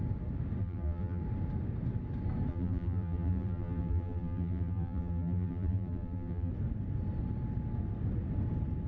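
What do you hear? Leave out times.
Cabin noise of a Boeing 787-8 on final approach: a steady low roar of engines and airflow, with a faint steady tone running through it.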